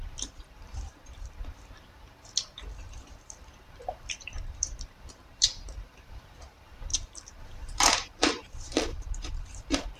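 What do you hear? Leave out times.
Close-miked eating sounds: chewing and small sharp mouth clicks as rice, fried dried fish and grilled eggplant are eaten by hand.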